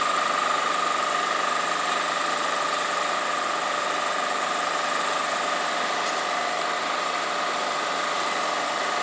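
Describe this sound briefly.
Steady outdoor background drone: an unbroken high hum holding one pitch over a soft hiss.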